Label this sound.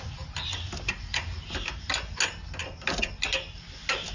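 hand tools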